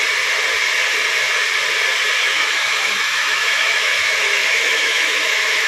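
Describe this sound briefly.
A steady, even hiss of rushing air.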